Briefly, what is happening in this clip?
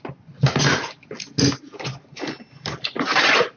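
Handling noise from a metal trading-card tin being unwrapped and opened: irregular clusters of sharp crackles and rustles, some very loud, with pauses between them.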